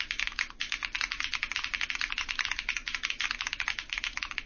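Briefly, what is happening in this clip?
Continuous typing on an OwLab Mr Suit custom mechanical keyboard with lubed Zaku switches, GMK keycaps, a POM plate and PE foam only.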